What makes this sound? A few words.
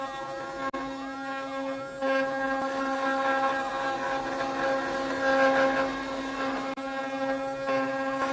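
CNC router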